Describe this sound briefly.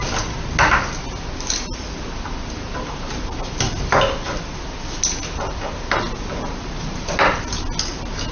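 Small side cutters snipping the excess wire leads of newly soldered capacitors on a TV power supply board. About a dozen sharp snips come at irregular intervals.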